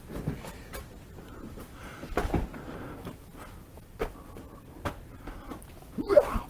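Irregular footsteps, scuffs and small knocks on loose rock and rubble, with a louder cluster of knocks near the end.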